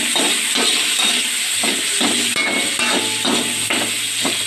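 Metal spatula scraping and tapping against an aluminium wok, about two or three strokes a second, as garlic, onion and ginger are stir-fried in oil, over a steady sizzle.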